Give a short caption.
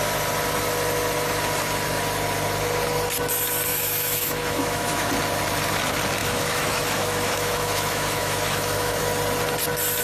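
Automatic cable tie machine running.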